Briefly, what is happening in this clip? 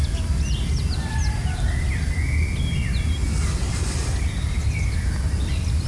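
Woodland birds chirping and calling, many short scattered calls over a steady low rumble.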